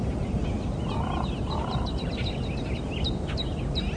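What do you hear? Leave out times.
Birds chirping in quick runs of short, high notes over a steady low rumble of outdoor ambience.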